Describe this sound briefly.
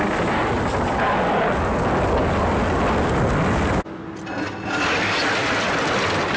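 Komatsu excavator demolishing a building: a continuous rumbling crash of breaking timber and masonry falling onto debris, mixed with the hiss of a water hose spraying the wreckage.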